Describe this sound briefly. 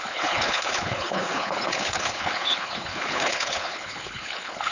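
African elephants wrestling in a waterhole, water splashing and sloshing around them.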